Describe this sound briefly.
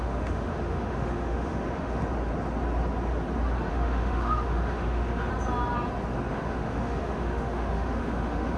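Tokyu 5000-series electric commuter train standing at a station platform.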